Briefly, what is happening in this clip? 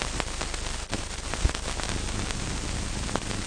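Steady hiss with scattered clicks and crackles and a faint low hum: the surface noise of an old film soundtrack carrying no programme sound.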